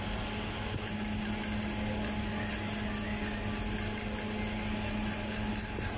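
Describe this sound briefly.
A steady electrical hum runs throughout.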